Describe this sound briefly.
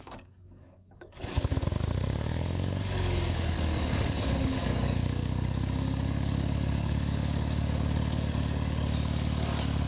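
1920 Douglas flat-tank motorcycle's flat-twin engine restarting after a stall: a few clicks.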